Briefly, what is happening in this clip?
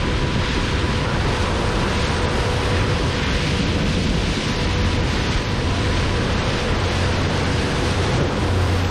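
Motor boat under way at speed: a steady engine drone with a faint constant hum, water rushing past the hull, and wind buffeting the microphone.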